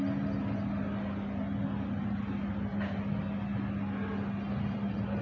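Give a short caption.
Steady low machine hum over a constant background noise.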